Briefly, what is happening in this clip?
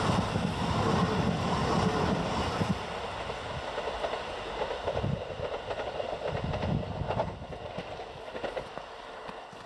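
E3-series Yamagata Shinkansen train passing close and running off into the distance.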